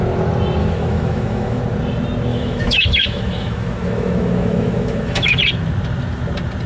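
Budgerigar chirping twice, short and loud, a couple of seconds apart, over a steady low background hum.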